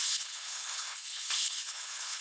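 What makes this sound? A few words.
table saw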